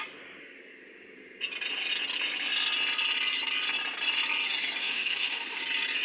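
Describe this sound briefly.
Electric bench grinder sharpening the steel blade of a chaff cutter.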